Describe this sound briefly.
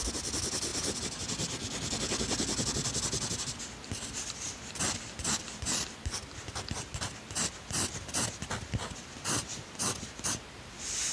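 HB graphite pencil scratching on sketchbook paper.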